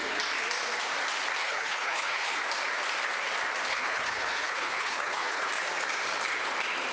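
A crowd applauding: dense, steady clapping from many hands that comes in abruptly and holds at full strength.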